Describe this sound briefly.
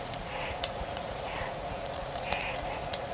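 Light clicks and ticks of a 3 mm Allen key backing out the small screws that hold a loudspeaker's terminal cup.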